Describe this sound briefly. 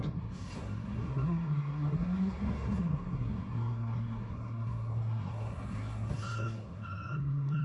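Rear-loader garbage truck's diesel engine running at a steady raised speed.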